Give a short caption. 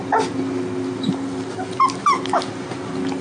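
Young puppies whining.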